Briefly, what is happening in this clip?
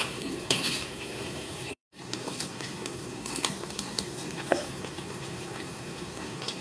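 A steel slotted spatula scrapes and clacks against a kadai as spiced pork is stirred and fried in oil.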